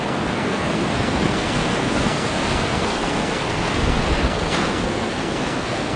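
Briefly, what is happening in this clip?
Whitewater rushing and splashing around a kayak running a steep creek rapid, heard close up at water level, with wind buffeting the microphone. A few dull thumps stand out in the steady roar.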